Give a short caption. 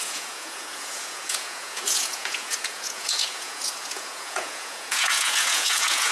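Kitchen food-preparation sounds: light rustles and small clicks of hands handling apple slices.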